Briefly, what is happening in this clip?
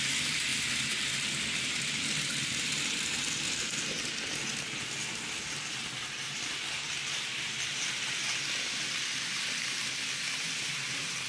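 Electric model trains running on a layout: a steady rattling hiss of small metal wheels on the rails over a low motor hum, swelling now and then as trains pass close.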